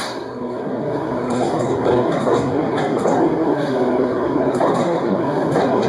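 Ceiling-mounted X-ray tube head being angled and positioned by hand: several sharp metallic clicks and clunks at irregular intervals from its mount and locks as it moves. Under them runs a steady hum.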